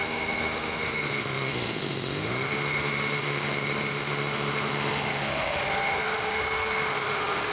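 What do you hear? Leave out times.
Backpack brush cutter's small petrol engine running at high speed.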